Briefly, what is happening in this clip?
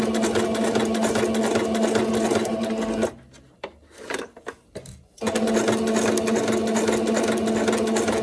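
Singer 6680 sewing machine stitching at a steady speed.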